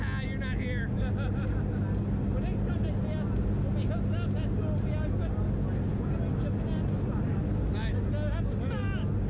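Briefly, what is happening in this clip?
Jump plane's engine and propeller droning steadily inside the cabin during the climb, a constant low hum, with voices talking over it.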